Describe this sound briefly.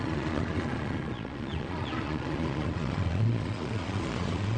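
Tuk-tuk engine running under way, its pitch repeatedly rising as it accelerates and dropping back as it shifts or eases off. Street traffic around it.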